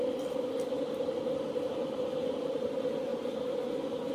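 A steady mechanical hum of a running motor, with a couple of faint soft handling noises as a raw whole chicken is pressed flat by hand on a plastic cutting board.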